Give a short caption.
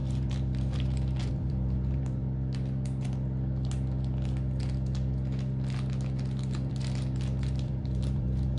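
A steady low hum made of several even tones.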